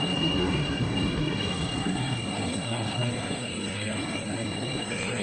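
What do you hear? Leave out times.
CP Intercidades train of Sorefame and Corail coaches behind a 5600-series electric locomotive, rolling slowly past while braking to a stop.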